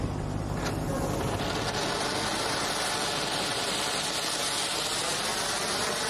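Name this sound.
fountain firework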